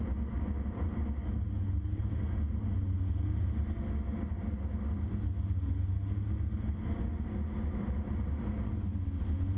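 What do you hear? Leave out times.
Two-stroke engine of a CFM Shadow microlight running loudly in flight, its note wavering up and down several times rather than holding steady. This is an intermittent power loss: a broken-away condenser was bouncing on the engine, so the engine kept power only while the condenser touched it and earthed.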